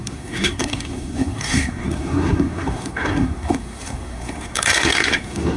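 Handling noise as the top piece of a homemade bee vacuum, a painted wooden hive-box lid with the vacuum hose attached, is lifted and set onto the stacked boxes: low rustling and small knocks, with one louder clatter about four and a half seconds in as it lands.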